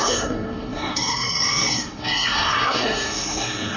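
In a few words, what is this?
dog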